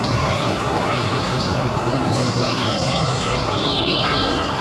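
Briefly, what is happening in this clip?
Small birds chirping and twittering in many short high calls over a steady background hiss.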